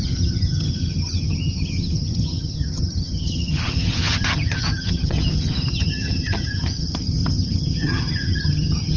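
Insects buzzing steadily at a high pitch, with faint scattered clicks and rustling from hands working a fish out of a nylon gill net.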